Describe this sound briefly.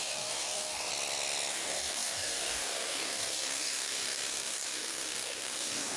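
Propeller aircraft engines running across several cut-together shots. The engine first falls gradually in pitch.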